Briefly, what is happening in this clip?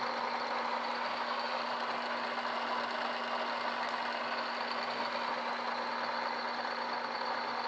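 Drill press running with a steady hum and a high ringing as a small bit drills a metal block held in a drill-press vise.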